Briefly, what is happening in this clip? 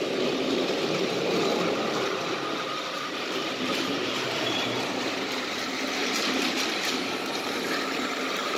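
Motorized Thomas & Friends toy trains, Kenji among them, running on plastic track: a steady whirring of small electric motors with the wheels rattling along the track, and now and then a sharper clack.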